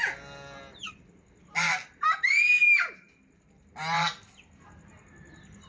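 Domestic geese honking: a series of loud calls, the longest and clearest about two seconds in, then quieter near the end.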